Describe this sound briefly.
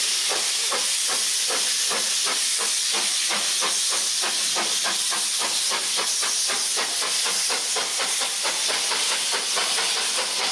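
Romanian steam tank locomotive 131.060 starting away with a train.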